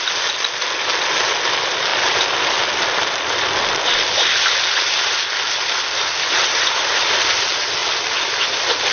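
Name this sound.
frying food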